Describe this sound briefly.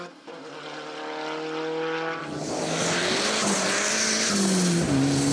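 Several turbocharged hill-climb race cars, among them a Lancia Delta, driving past one after another at full throttle. The engine note climbs and drops with gear changes.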